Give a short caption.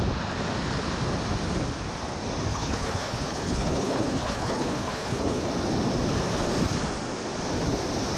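Flood-high whitewater river rushing loudly and steadily around a kayak, with wind buffeting the microphone.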